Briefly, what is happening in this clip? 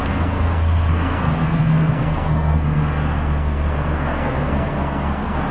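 Eurocopter EC135 P2+ police helicopter flying overhead, its rotor and turbine noise a steady rumble with a low hum.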